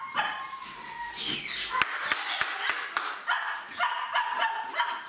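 Dog whining and yelping in high-pitched whines, with a brief loud rushing noise about one and a half seconds in and a few sharp clicks just after it.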